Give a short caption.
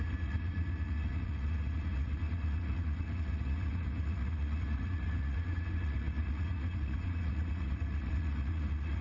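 Eurocopter AS350 B3 single-engine turbine helicopter in steady flight, heard inside the cockpit: a constant deep rotor and engine drone with a thin, steady high whine over it.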